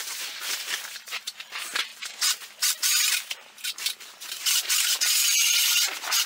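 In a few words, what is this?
ice auger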